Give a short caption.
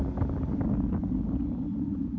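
Lamborghini engine cruising at steady low revs, heard from inside the car over road and wind noise.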